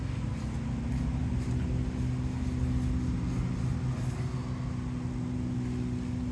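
A steady low mechanical hum at a constant pitch, with a few faint light ticks over it.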